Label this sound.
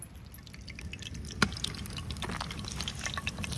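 frying pan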